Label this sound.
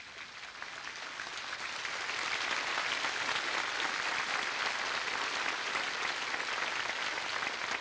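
crowd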